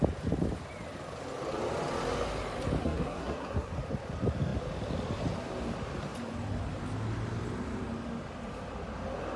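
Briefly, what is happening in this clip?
City street ambience: road traffic passing along the street, a steady low rumble of car engines and tyres.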